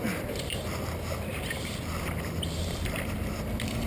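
A few faint clicks from a fly rod's line and reel being worked as a small sunfish is played in, over a steady low rumble that grows slightly louder near the end.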